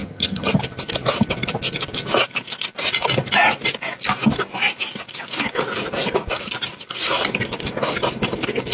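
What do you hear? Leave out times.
Small handling sounds at a table while eating and drinking: a string of soft clicks, taps and scrapes.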